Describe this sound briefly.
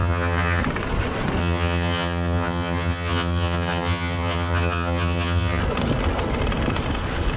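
Mountain bike riding fast down dry dirt singletrack.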